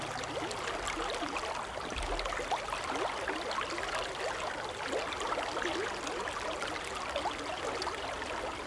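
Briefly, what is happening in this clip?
Small brook flowing over rocks: a steady babble and splash of running water.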